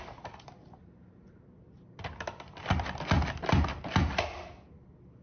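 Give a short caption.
Pampered Chef Rapid Prep Mandoline slicing mushrooms.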